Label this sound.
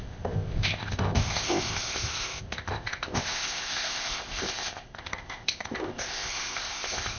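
spray can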